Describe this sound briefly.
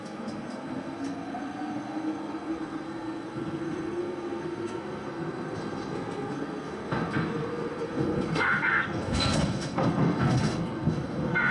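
Seoul Subway Line 5 electric train picking up speed in a tunnel, heard from the cab. Its traction motors whine in a tone that rises steadily in pitch as it accelerates.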